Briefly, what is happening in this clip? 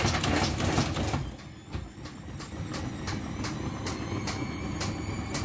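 Beko front-loading washing machine drum turning a heavily sudsy load of jackets and a blanket.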